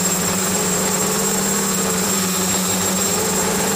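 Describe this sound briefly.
Four Turnigy D2830 1000KV brushless motors and their propellers on an X550 quadcopter humming steadily in flight, heard from a camera mounted on the frame, their pitch wavering gently as the flight controller adjusts speed. A thin steady high whine runs over the hum.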